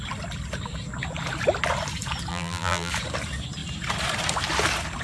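Shallow muddy water sloshing and trickling as a person wades through it and reaches into it, with scattered small splashes and knocks over a steady low rumble.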